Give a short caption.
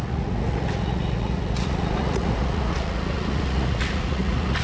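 Yamaha 125 cc scooter riding at low speed, its engine and wind on the microphone making a steady low rumble.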